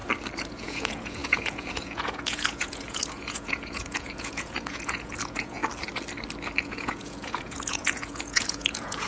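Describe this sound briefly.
Close-miked chewing and biting of raw salmon sashimi with sliced raw onion and salmon nigiri: a dense run of wet clicks and crisp crunches, with a few louder bites.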